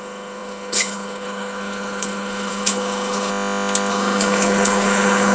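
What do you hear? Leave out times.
A steady electrical hum that grows gradually louder, with a few sharp clicks from handling parts at the engine's cylinder head.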